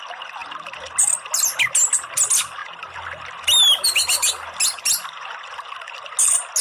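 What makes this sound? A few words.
thrush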